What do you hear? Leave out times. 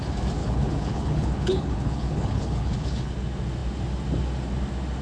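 Vehicle engine and road noise heard from inside the cabin while driving: a steady low hum.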